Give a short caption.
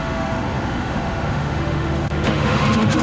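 Cat 304E2 mini excavator's diesel engine running while it digs.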